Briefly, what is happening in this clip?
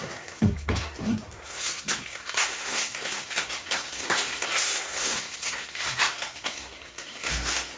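Plastic ice cream bar wrappers crinkling and rustling close to the microphone as they are torn open and handled, with a couple of dull bumps.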